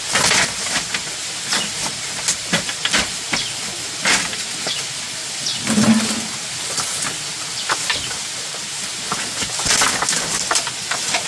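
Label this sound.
knocking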